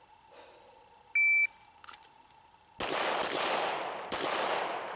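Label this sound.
pistol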